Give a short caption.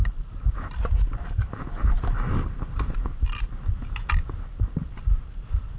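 Knocks, scrapes and clicks of a climber's gloved hands, boots and gear moving over granite rock, with handling thumps on a body-worn camera.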